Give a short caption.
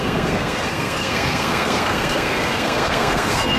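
Wind buffeting the microphone over a low outdoor rumble.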